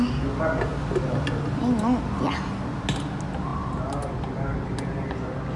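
A few sharp clicks from the buttons of an Oster blender being pressed, with no motor starting: the blender won't switch on.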